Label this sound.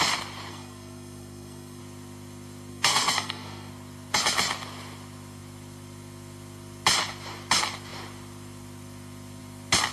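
gunshot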